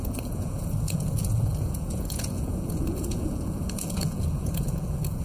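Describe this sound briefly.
Log fire crackling with frequent sharp pops, over a low wind that swells and fades in gusts.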